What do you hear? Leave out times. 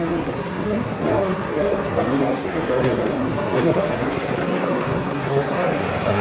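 Stand-up jet ski's two-stroke engine running hard on the water, its pitch rising and falling again and again as the throttle is worked through turns.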